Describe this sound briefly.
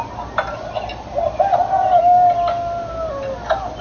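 Indistinct voices and clicks played back through a tablet's small speaker. The sound is thin.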